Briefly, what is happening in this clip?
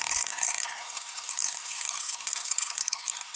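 Diced vegetables and ground protein frying in a skillet, crackling, with scraping and clicking as they are stirred and tossed in the pan.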